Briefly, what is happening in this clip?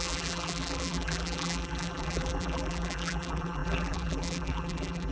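Broth poured from a glass measuring cup into a hot cast-iron skillet of browned mushrooms, hissing steadily as it deglazes the pan.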